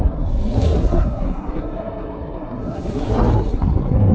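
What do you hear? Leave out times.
Strong wind, about 25 knots, buffeting an action camera's microphone in a steady low rumble, with brief hissing washes of choppy water.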